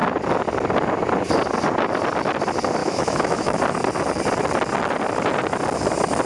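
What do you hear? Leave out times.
Loud, steady rush of wind on a microphone held out of the window of a moving NS Sprinter (SGMm) electric train, mixed with the train's running noise on the track.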